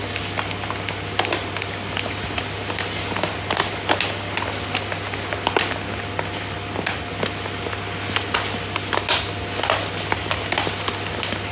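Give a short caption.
Dog licking yoghurt out of a hand-held clear plastic cup: irregular wet licks and sharp clicks of tongue and muzzle against the thin plastic.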